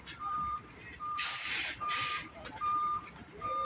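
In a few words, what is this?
reversing alarm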